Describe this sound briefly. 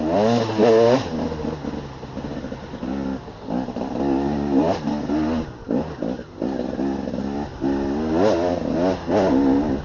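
Enduro dirt bike engine, heard on board, revving up through the gears and backing off again and again for the corners of a dirt trail.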